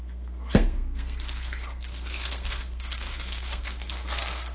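A sharp thump about half a second in, then a plastic snack wrapper crinkling and rustling for several seconds as it is handled and torn open.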